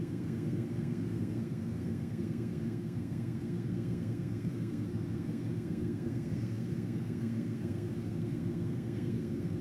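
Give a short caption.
Steady drone of a Boeing 777-200ER heard inside the cabin in flight: engine and airflow noise, deep and even, unchanging throughout.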